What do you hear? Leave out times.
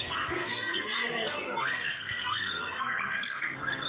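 Several caged white-rumped shamas (murai batu) singing over one another, a dense chorus of whistled phrases and trills.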